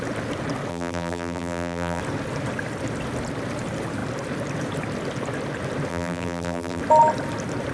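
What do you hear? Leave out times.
Steady rushing noise of heavy rain.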